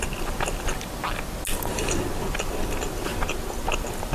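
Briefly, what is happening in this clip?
Close-miked eating sounds: wet chewing, smacking and mouth clicks from a mouthful of braised pork kimchi stew with glass noodles, in an irregular run of many small clicks.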